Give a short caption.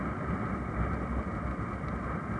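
Honda motorcycle's engine running while riding along a city road, mixed with steady road and wind noise.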